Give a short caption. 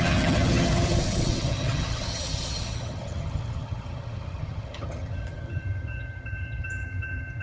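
Double-stack container train's well cars rolling past close by.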